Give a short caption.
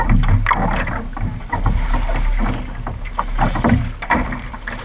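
Kayak paddle strokes.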